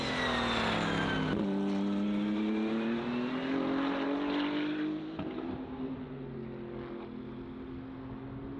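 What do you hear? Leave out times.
BMW GT3 race cars passing at speed one after another, engines pulling up through the gears with quick shifts, the pitch dropping as each one goes by.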